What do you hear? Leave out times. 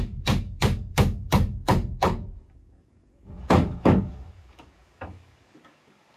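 Hammer driving nails into wooden railing slats.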